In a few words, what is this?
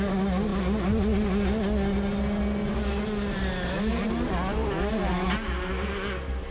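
motocross bike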